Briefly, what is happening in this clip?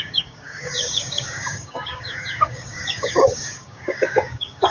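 Aseel chickens clucking, short clucks coming in quick runs on and off throughout.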